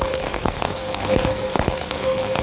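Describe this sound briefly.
Steady hiss with irregular clicks and pops and a thin steady tone underneath: the surface noise of a silent film's soundtrack, with no recorded sound of its own.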